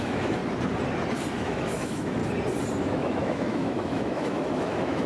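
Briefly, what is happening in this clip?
A Norfolk Southern SD70M-2 locomotive's air horn sounds a short chord blast.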